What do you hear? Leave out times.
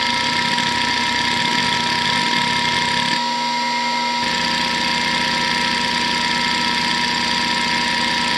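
Hitachi DK522C-10 hard drive running hdmotion: its spindle whines steadily while the head actuator seeks back and forth in a rapid, continuous chatter.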